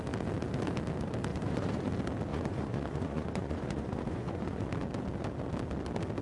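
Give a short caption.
Strong wind buffeting the microphone: a steady, loud, rushing rumble, with many small sharp ticks scattered through it.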